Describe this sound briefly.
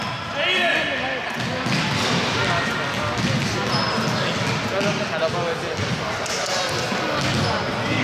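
Basketball dribbled on a hardwood gym floor, with repeated bounces echoing in the large hall while voices call out over the play.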